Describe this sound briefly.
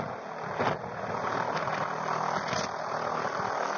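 Police helicopter hovering, its rotor and turbine making a steady drone.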